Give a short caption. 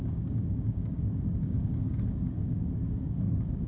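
Steady low rumble of cabin noise inside an Airbus A330-300 airliner on descent, heard from a window seat over the wing.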